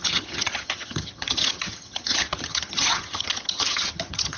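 Foil wrapper of a Flesh and Blood Dynasty booster pack being torn open and crumpled by hand: a dense run of irregular crinkling and crackling.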